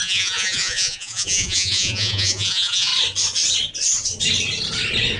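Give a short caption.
A flock of budgerigars chattering continuously, with rapid chirps and warbles that overlap.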